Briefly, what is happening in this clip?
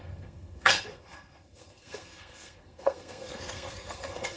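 Irregular clicks, taps and light knocks of small objects being handled.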